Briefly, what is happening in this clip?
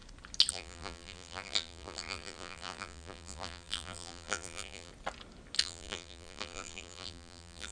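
Close-miked chewing of cheesy lasagna, with irregular wet clicks and smacks from the mouth.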